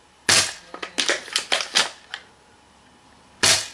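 Echo1 ASR spring bolt-action airsoft sniper rifle firing two shots about three seconds apart, each sharp crack followed by a quick string of smaller clicks and taps.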